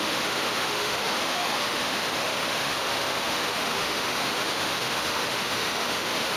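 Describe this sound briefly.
Kivach waterfall: water pouring over the rock ledge and rushing through the gorge, a loud, steady, unbroken roar.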